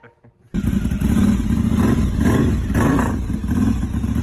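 Motorcycle engine running loudly from about a second in, with a couple of short blips of the throttle.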